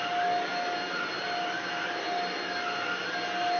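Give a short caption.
Shark Rocket DuoClean vacuum running steadily as it is pushed over a shaggy rug: a constant motor whine, with a higher tone that wavers as the head moves.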